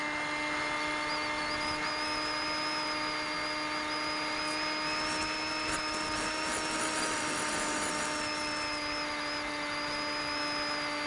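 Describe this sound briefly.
RC model airplane's motor and propeller, heard from a camera on board.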